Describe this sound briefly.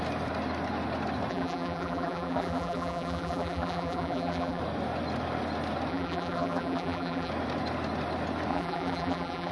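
Tractor engine running steadily as it pulls a potato digger, together with the rattle of the digger's rod-chain elevator sifting soil and potatoes.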